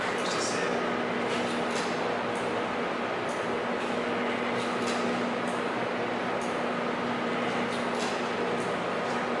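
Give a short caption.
A steady low hum over an even background rush, with scattered faint clicks and ticks.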